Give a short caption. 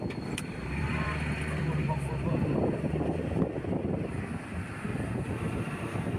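Engine and road noise from a moving vehicle on a winding mountain road.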